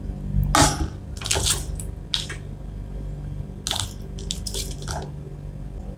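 Kitchen handling noises while chopped coriander is scattered over a pan of curry. A sharp knock comes about half a second in, followed by several short rustling and scraping sounds.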